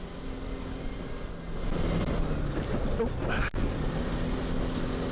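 Trail motorcycle riding along a gravel track: the engine runs at a steady pace under loud, gusty wind rumble on the helmet microphone.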